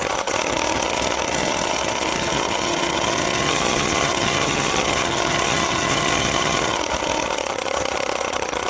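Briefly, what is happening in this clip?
NR-200 miniature water-cooled two-cylinder four-stroke gasoline engine running hard with a high, buzzing weed-whacker note. Its pitch rises and falls several times as it is revved up and down.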